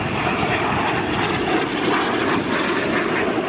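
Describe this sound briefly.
Jet engine noise of a SOKO G-2 Galeb jet trainer flying past, from its single Rolls-Royce Viper turbojet.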